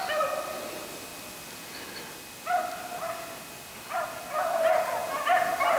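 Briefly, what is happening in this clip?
Pack of beagles baying on a rabbit's trail, the hounds in full chase. A few separate bays come first.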